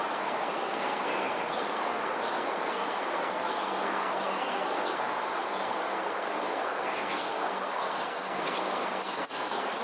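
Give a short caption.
Steady outdoor background noise with faint, short bird chirps scattered throughout.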